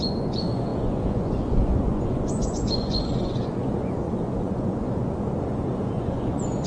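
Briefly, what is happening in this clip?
Birds chirping and calling in a spring meadow-and-woodland soundscape: many short, high calls scattered throughout.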